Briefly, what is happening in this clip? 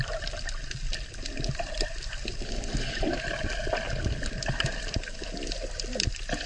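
Water heard with the microphone held under the surface: a loud, muffled rumble of moving water with bubbling and many small crackles.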